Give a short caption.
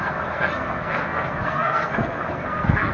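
A huge flock of snow geese calling all at once: a dense, unbroken chorus of overlapping honks.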